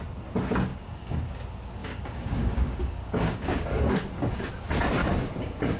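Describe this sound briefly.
Irregular knocks and clunks of power equipment being handled and moved about, a dozen or so short hits with no engine running.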